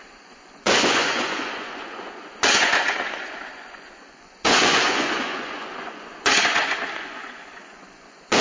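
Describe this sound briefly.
Yin Yang P5470 consumer fireworks cake firing its aerial shots.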